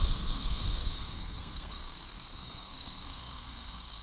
Sasiono, Morska Street - faucet
hiss of a faucet attached to a pipe sticking out of the ground.
Poland, 17 August 2015, 14:03